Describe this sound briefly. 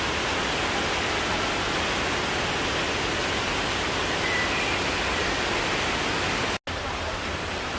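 Steady rushing hiss with a few faint, short high chirps.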